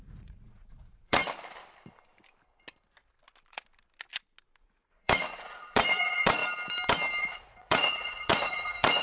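Pistol shots fired at a steel plate target tree, each shot followed by the ring of a struck steel plate: one shot about a second in, then a string of about ten shots roughly half a second apart from halfway through.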